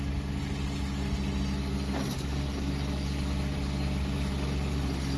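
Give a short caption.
Bobcat MT85 mini track loader's 24.8 HP Kubota diesel engine running steadily while the machine drives and turns on its rubber tracks, the engine note shifting several times with load.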